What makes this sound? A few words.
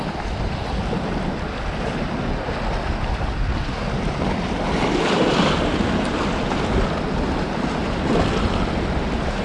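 ocean waves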